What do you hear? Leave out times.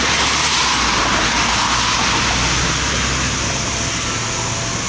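Double-decker bus at a stop.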